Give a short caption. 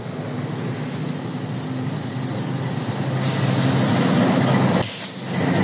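KAI CC 206 diesel-electric locomotive running light during shunting, its diesel engine running and its wheels rolling on the rails as it comes close.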